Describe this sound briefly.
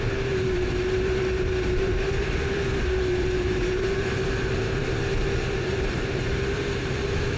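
Motorboat engine running steadily under way, its pitch wavering slightly up and down, over a steady rush of water and wind.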